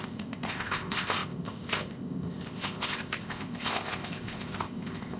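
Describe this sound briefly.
Large sheets of paper being handled and folded on a tabletop: intermittent rustling and crinkling with scattered light taps, over a steady low hum.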